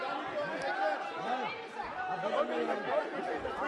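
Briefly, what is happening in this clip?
Many members of parliament talking over one another in a large, echoing chamber: a steady din of overlapping voices with no single speaker standing out.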